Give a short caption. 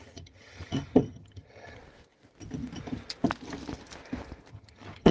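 A bolted-down metal cover being tugged and pried at by hand, giving a few sharp knocks and clanks with scraping and rustling between them. The cover holds fast because it is bolted down.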